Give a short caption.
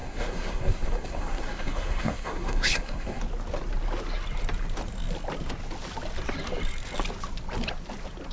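Small waves slapping and lapping against the hull of a drifting fiberglass skiff, in a quick irregular patter, with a few louder slaps over a steady low rumble.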